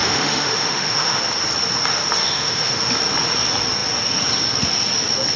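Steady high-pitched insect drone, one unbroken tone, with a few faint ticks.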